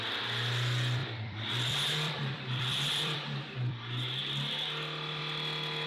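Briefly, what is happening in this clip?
Toyota Fortuner's diesel engine being revved while parked.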